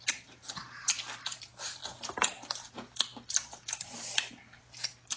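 Close-up eating sounds of people chewing braised chicken wings by hand: a string of short, irregular wet smacks and mouth clicks.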